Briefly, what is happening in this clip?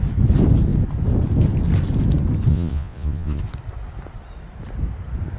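Footsteps through dry grass.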